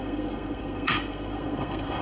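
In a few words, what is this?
spoon and pan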